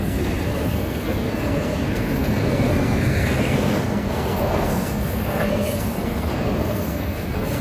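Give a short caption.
Double-stack container well cars of a freight train rolling past at close range: a steady, loud rumble of steel wheels on the rails.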